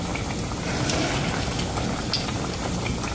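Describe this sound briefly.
Scrambled eggs with sausage sizzling in a pan, a soft steady hiss, as they are stirred, with a few light taps and scrapes of the stirring utensil against the pan.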